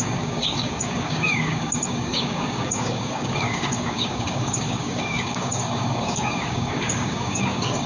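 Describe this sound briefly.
Birds calling at sunrise.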